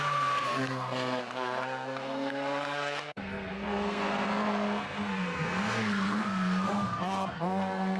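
Rally car engines at full race pitch as the cars take a bend, the engine note rising and dropping with throttle and gear changes. There is an abrupt cut to another car about three seconds in.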